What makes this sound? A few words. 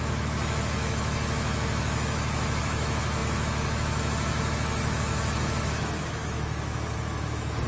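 hydraulic baler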